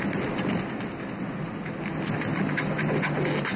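Guinea pigs crunching raw carrot and celery sticks: a scatter of short crisp bites and chews, thickest in the second half, with the loudest crunch near the end.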